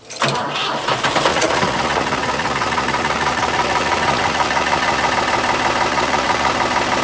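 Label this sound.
backhoe engine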